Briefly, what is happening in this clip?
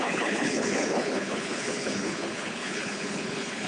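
Freight train of covered hopper cars rolling past at close range: a steady rumble and clatter of steel wheels on the rails, with a few sharp clicks.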